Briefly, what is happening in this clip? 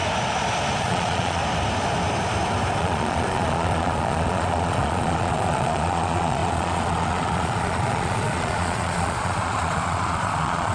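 Boeing 737-800's CFM56-7B jet engines running at taxi power as the airliner taxis past: a steady rush of engine noise with a high whine.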